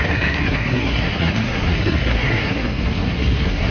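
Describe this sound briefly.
Wind rushing over the microphone of a camera riding on a moving mountain bike, with the rumble of tyres rolling over a dirt singletrack trail.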